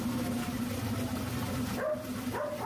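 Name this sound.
dog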